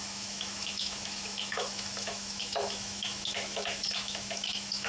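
Hot frying oil crackling faintly in scattered small ticks as fried chicken nuggets are held above it in a wire skimmer, oil dripping back into the pan, over a faint steady hum.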